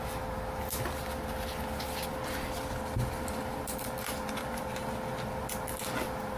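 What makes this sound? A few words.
paper handling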